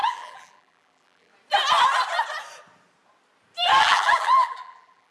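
Women laughing in three loud bursts, each about a second long and about two seconds apart.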